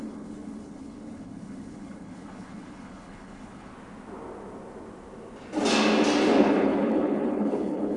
Inside an higway bridge. There's a special intense reverberation in the bridge tunnels. In aim to valorize this reverberation, I'm playing with an abandoned tin of olive oil. I'm doing nothing else than pushing it slowly, and sounds became quickly atrocious.
Belgium, 15 April 2016